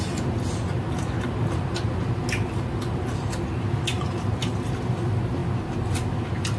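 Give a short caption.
Close-up eating sounds: irregular small sharp clicks from chewing with the mouth open and fingers picking rice and beef from a plate, over a steady low hum.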